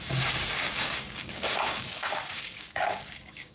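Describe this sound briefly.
Thin plastic bag over a tray of dough balls crinkling and rustling in irregular bursts as a hand reaches inside.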